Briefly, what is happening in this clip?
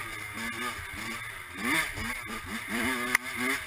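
Dirt bike engine with a freshly rebuilt top end, revving hard and repeatedly. Its pitch climbs and drops over and over as the throttle opens and closes and the gears change, with louder surges several times.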